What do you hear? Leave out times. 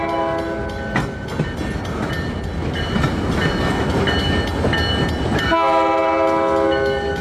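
Diesel freight locomotives, a pair of GE C40-8s, sounding a multi-tone horn in long blasts.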